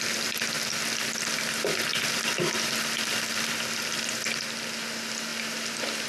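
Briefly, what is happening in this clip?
Goat-meat kababs shallow-frying in hot oil in a nonstick pan, a steady sizzle full of fine crackles.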